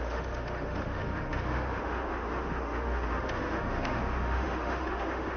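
Boat engine running steadily with a constant low hum, under a steady rushing of wind and sea.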